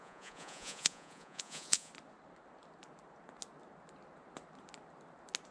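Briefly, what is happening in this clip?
A few sharp, scattered clicks and crackles of dry twigs and leaf litter as a man steps onto a log bench and settles onto it, over a faint, quiet background.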